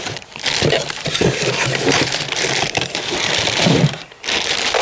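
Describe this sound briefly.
Plastic bag wrapping crinkling and cardboard rustling as parts are handled and lifted out of a box, with a few light knocks.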